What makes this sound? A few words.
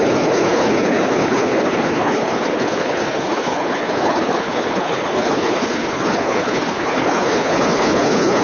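ocean surf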